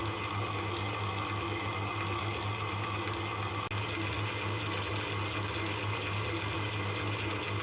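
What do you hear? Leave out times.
Light clinks and knocks of a stainless steel mixing bowl and beater being handled.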